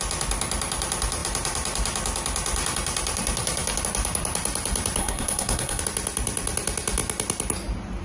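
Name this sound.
laser welder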